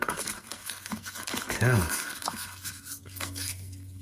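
Crumpled white packing paper rustling and crinkling in a cardboard box as it is pulled out by hand, in a run of small irregular crackles.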